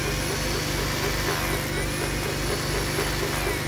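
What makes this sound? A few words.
engine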